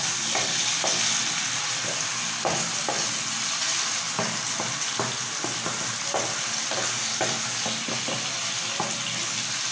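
Chopped tomatoes sizzling in hot oil in a metal pan while a wooden spoon stirs them, knocking against the pan now and then.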